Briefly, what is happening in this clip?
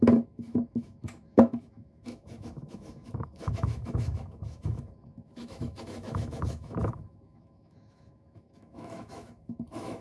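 A chef's knife slicing and dicing an onion on a wooden cutting board: a run of short cutting strokes.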